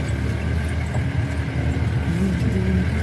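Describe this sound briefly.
Off-road vehicle's engine running as it drives, a steady low drone heard from inside the vehicle.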